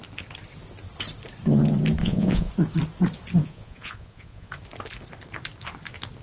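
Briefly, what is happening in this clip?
A kitten chewing a treat, with many small crunching clicks.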